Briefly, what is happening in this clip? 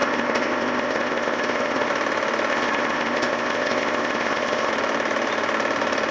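Home-movie film projector running: a steady mechanical whir with a light clatter.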